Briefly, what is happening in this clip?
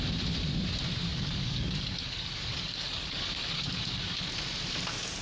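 Heavy wind-driven rain from a severe thunderstorm: a steady, loud hiss of rain.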